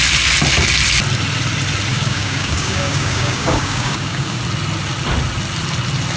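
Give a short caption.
Butter and green peppers sizzling in an aluminium frying pan.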